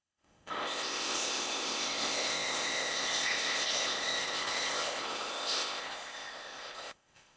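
Electric power saw making an angled crosscut through a wooden framing stud. It starts abruptly about half a second in, its whine rising as the motor spins up, runs steadily, then the pitch falls near the end before the sound cuts off suddenly.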